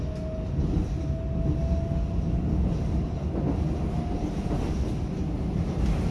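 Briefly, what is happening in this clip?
Seoul Subway Line 4 train with Mitsubishi GTO inverter drive running, heard from inside the passenger car.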